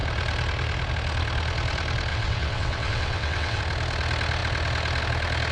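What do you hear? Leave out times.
Nuffield 460 tractor engine running steadily under load while pulling a plough, a deep, even engine note with no change in pace.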